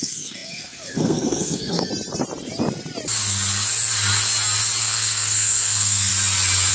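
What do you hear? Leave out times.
Handheld electric orbital sander with a round sanding disc running against a wooden pillar, taking the weathered black surface off the wood. It runs loud in two long spells.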